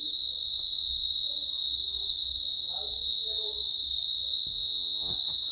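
Insects trilling in one steady, unbroken high-pitched drone, with a fainter second tone an octave above.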